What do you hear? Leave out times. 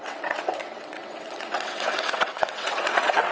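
Wooden shed torn down by an excavator's demolition grab: timber cracking and splintering and roofing sheets clattering as the structure collapses.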